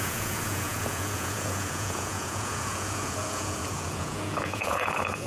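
Carbonated soda fizzing as it is poured from a can into a glass, a steady hiss that slowly fades. About four and a half seconds in come a few sharp clinks and knocks as the can and glass are handled.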